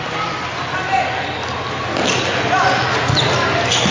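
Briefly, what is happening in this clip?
Indoor futsal game in a large echoing hall: players and spectators shouting and calling, with the ball being kicked and bouncing on the wooden court.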